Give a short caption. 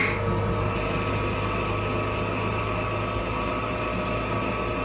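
Metal lathe drilling into spinning SG iron stock with a twist drill, a steady hissing cutting noise.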